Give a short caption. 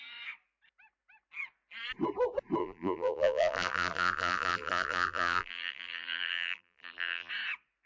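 Primate calls: short hoots and barks, with two series that climb in pitch and break into loud screaming, and another loud burst of screams in between.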